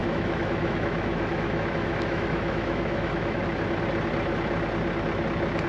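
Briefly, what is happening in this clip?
Heavy diesel engine idling steadily at close range.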